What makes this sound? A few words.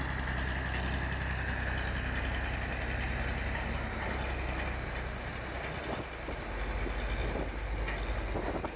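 tractor engine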